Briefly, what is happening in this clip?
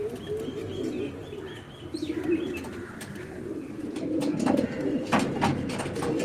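Several Modena pigeons cooing.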